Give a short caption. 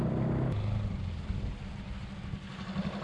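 Small Suzuki tiller outboard motor on a jon boat.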